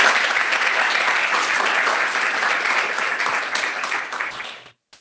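Audience applauding, starting strongly and gradually dying away until it stops about four and a half seconds in.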